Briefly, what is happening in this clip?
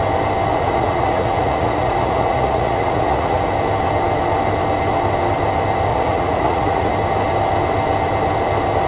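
Hoover A8506 Electron Energy Control 1100 washer-dryer running through a cotton rinse: a steady machine hum and hiss with fixed tones and no drum rhythm, the level unchanging throughout.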